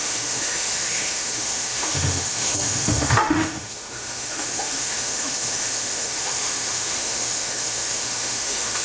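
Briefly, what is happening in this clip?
Sink tap running while hands are washed under it.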